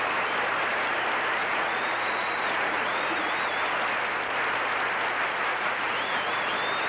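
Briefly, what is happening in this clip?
Studio audience applauding steadily, with a few high, wavering whistles over the clapping.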